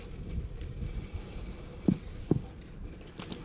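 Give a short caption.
Road bike rolling over rough paving, heard from a chest-mounted camera.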